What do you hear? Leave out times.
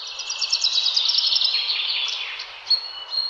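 Birds singing.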